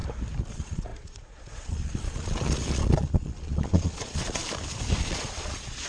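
Mountain bike descending a rough, wet, rocky trail: tyres rumbling and crunching over stones and mud, with irregular knocks and rattles from the bike, and wind buffeting the camera microphone.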